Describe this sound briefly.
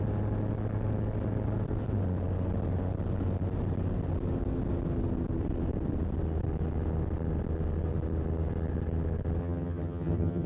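Kawasaki Z250's parallel-twin engine at full throttle.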